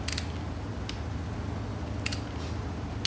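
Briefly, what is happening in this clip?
Hand tools and metal parts working on a Sea-Doo Spark engine during its rebuild: scattered sharp metal clicks and clinks, with two longer stretches of rapid rattling, over a steady low hum.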